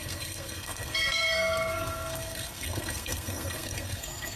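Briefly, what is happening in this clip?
Tap water running and splashing into a stainless steel bowl of fish in a steel sink as the fish are rinsed by hand.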